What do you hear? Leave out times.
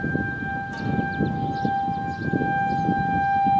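Federal Signal 2001 outdoor warning siren sounding a steady single tone during a test.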